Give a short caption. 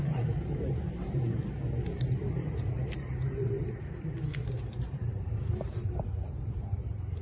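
Insects calling in a steady, unbroken high-pitched chorus over a low rumble, with a few faint scattered clicks.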